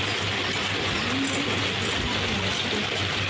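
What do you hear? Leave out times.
Steady hiss of falling rain, with faint, irregular scraping strokes of a knife blade over the spiny skin of a kakrol (spiny gourd).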